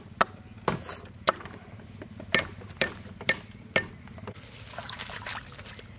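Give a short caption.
A cleaver chopping lemongrass and ginger on a round wooden chopping block: about a dozen sharp chops at an uneven pace.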